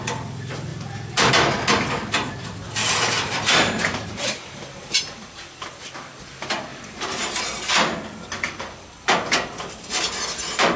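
A series of short scraping strokes at irregular intervals, each under half a second, with a few light knocks and clatters between them.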